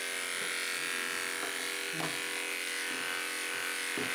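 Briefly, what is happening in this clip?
Cordless electric pet clippers running with a steady motor hum as they shave matted fur off a long-haired cat.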